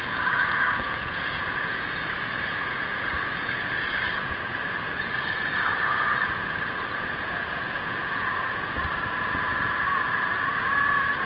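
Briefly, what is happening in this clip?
Whine of radio-controlled model submarines' small electric motors and propellers heard underwater.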